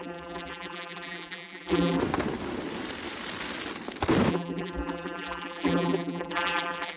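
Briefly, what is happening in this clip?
A 1.2-inch 36-shot firework cake firing.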